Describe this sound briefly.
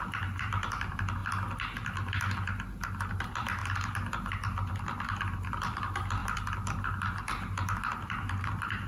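Fast, continuous typing on a mechanical keyboard with lubed Gateron 35 g linear switches, XDA-profile PBT keycaps and a stacked acrylic case: dense, even key clacks.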